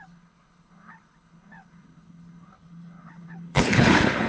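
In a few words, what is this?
rifle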